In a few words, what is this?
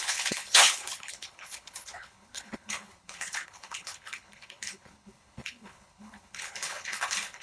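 plastic bag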